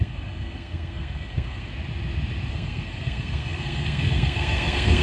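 JR 103-series electric commuter train approaching along the track, its running rumble building steadily and loudest near the end as it draws alongside.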